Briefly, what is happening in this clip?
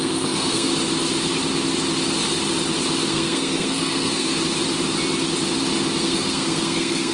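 Wake-surf boat's inboard engine running steadily under way, a constant drone over the rush of the churning wake water behind the boat.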